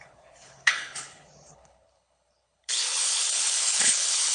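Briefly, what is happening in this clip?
Angle grinder with an abrasive disc cutting into a steel rectangular tube held in a vise: a steady, loud grinding rasp over the motor's whine, broken into several stretches by edits.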